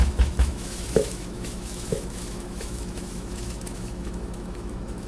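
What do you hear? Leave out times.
Silicone spatula scraping thick soap batter out of a plastic pitcher into a soap mold, with crinkly plastic-glove rustle and a few clusters of three or four quick knocks.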